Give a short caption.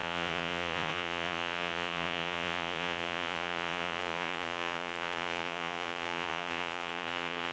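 Heavy rain pouring onto a paved road and its surroundings, a dense, steady hiss.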